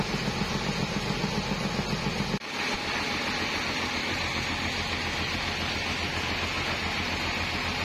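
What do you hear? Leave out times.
Bandsaw mill running, a loud pulsing engine-like drone.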